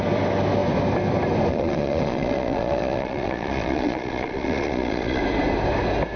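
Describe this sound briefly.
Sr1 electric locomotive and its InterCity coaches running past at close range, the wheels on the rails making a steady loud noise.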